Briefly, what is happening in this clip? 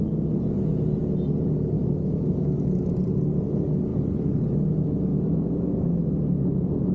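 Motorcycle engines running steadily while riding in a large group at low speed, with an even engine drone and no revving or gear changes.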